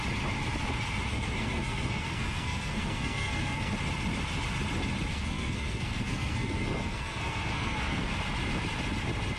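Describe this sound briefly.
Steady wind rush and road rumble on a bicycle-mounted camera microphone while riding downhill at speed.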